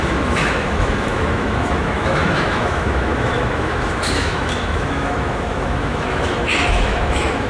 berlin, friedelstraße: vor w. - the city, the country & me: in front of café w.
nice summer evening, i seemed to be the last guest of the wine café enjoying a last glass of wine while the waitress was busy inside
the city, the country & me: august 28, 2012